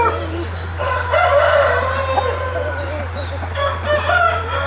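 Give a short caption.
Several roosters crowing one after another, their calls overlapping, with some clucking among them. A steady low hum runs underneath.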